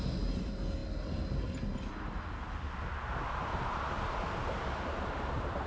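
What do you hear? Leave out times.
Trams running on street track: a steady rumble of wheels on rail.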